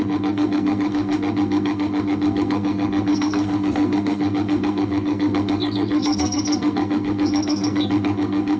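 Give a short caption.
A steady machine hum with a fast, even pulse runs throughout.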